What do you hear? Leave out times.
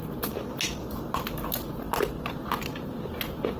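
Close-miked bites and crunchy chewing of dry, brittle white clay chunks.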